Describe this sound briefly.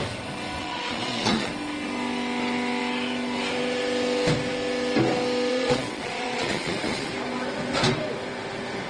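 Bagasse briquette press (PMB 1200) running.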